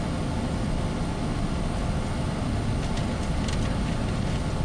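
Steady cockpit noise of a Cessna 680 Citation Sovereign business jet on approach: an even rush of airflow and the hum of its twin turbofans.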